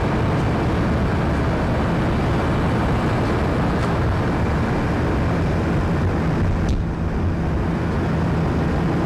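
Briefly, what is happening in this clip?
Loud, steady rush of outdoor city noise with a low rumble, like traffic and wind on the microphone.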